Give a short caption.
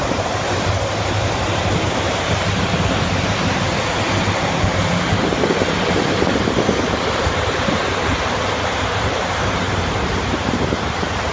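Wind buffeting the microphone over the rush of water from a passing tanker's bow wave and wake, with a steady low hum underneath.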